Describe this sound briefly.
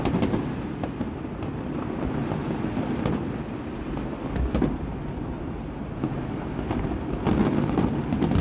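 Aerial fireworks shells bursting.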